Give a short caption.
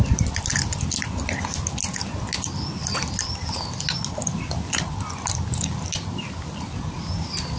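Close-up chewing and crunching of a chocolate Easter egg's shell, with many small sharp crackles.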